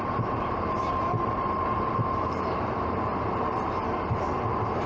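Docklands Light Railway train running at speed through a tunnel: a steady rumble of wheels on rail with a steady high whine over it, and a few soft low thumps from the track.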